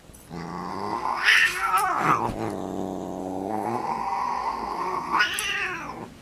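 Siamese cat growling and yowling: a long low growl that twice swells into a loud, higher yowl, about one and a half seconds in and again near the end, with a short break between. It is a cat's angry warning while squaring off with a dog.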